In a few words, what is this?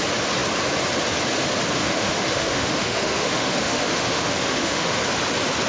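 river rapids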